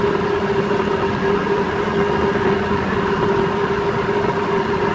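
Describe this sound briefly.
Electric roller tube bender running steadily, its motor and gear-driven rollers giving a steady hum as they roll a square steel tube into a curve.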